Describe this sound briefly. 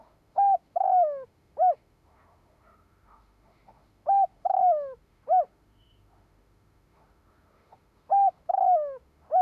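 Spotted dove cooing: a short three-to-four-note phrase.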